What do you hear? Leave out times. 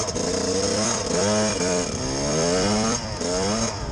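Dirt bike engine being ridden hard on snow.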